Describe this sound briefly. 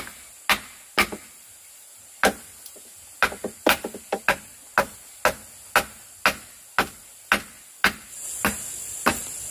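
A steady high insect drone with a few scattered clacks as a bamboo lattice panel is handled.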